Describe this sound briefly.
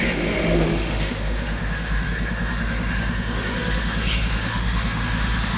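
NDM6 narrow-gauge diesel locomotive's engine running as it moves slowly along the track, with a pulsing engine note throughout.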